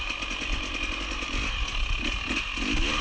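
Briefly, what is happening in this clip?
Enduro dirt bike engine revving up and down under load while climbing a steep dirt hill, with rattling from the bike.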